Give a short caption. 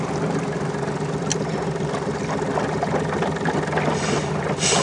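Small boat's outboard motor running steadily at slow trolling speed, an even engine hum.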